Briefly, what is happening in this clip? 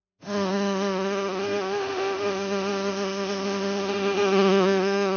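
A bee buzzing.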